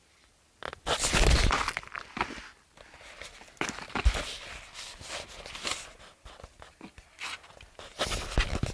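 Rustling and brushing of a child's cotton hoodie against the microphone, with scuffs and a few sharp thumps of the camera being bumped. It starts out of near silence about half a second in and comes in uneven bursts.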